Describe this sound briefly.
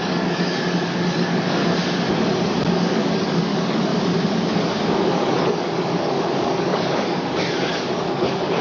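Steady din of heavy shovel-plant machinery running.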